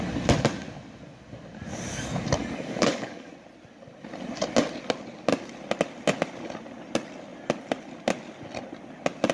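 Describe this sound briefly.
Fireworks display.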